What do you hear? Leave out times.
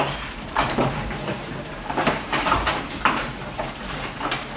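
Rats scrabbling and scurrying over a wire-mesh cage lid and glass tank.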